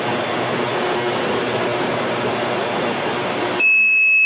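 Vevor 10L ultrasonic cleaner running with a loud, steady hiss. Near the end the hiss cuts off as the timed cycle finishes, and the unit gives one loud, high-pitched beep lasting about a second to signal that it is done.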